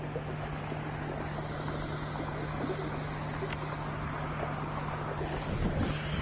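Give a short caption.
A fishing boat's motor running steadily with a constant low hum, while wind buffets the microphone and water rushes past.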